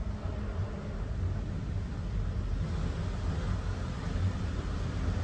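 Steady rumble and rolling noise of a moving passenger train coach heard from inside, a little louder in the second half.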